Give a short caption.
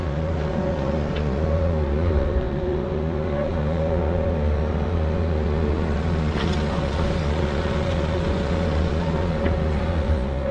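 Excavator's diesel engine running steadily at working revs with a steady pitched whine, as the machine rakes out dumped dirt.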